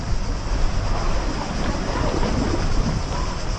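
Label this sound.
wind noise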